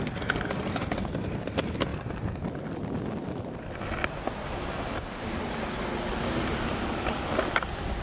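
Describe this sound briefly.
Skateboard wheels rolling fast over paving slabs, heard close up from the board: a steady rumbling rush with many sharp clicks as the wheels cross the joints.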